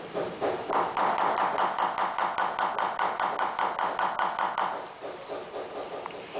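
Hammer striking a steel punch into a silver sheet bedded in pitch: about five light metallic taps a second, each with a short ring. The taps start about a second in and stop near five seconds.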